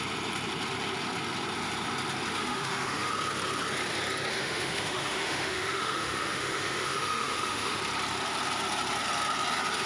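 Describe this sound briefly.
Tractor engine running steadily under load while its front-mounted reaper cuts standing pearl millet, with a steady high whine over the engine.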